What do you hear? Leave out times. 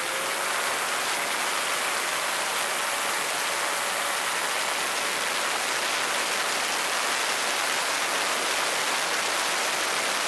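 X'Air microlight's engine and propeller running up on the ground to full throttle in a static RPM check after a propeller pitch adjustment.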